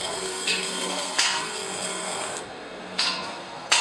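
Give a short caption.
Tap re-sharpening grinding machine's abrasive wheel grinding the flutes of a threading tap, over a steady motor hum.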